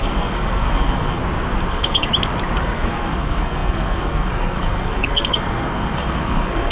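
Small songbird chirping: short clusters of three or four quick high notes, repeated every two to three seconds, over a steady low background rumble.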